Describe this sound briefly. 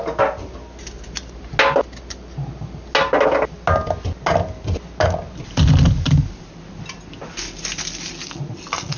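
Intermittent kitchen handling sounds: knocks and clinks of a colander and dishes at the sink.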